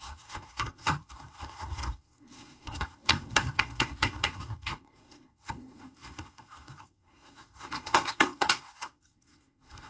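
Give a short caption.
Small hard parts of an amplifier being handled and cleaned on a workbench.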